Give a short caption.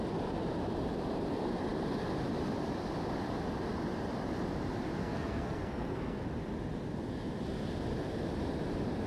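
Ocean surf breaking and washing up the beach in a steady wash, with wind buffeting the microphone.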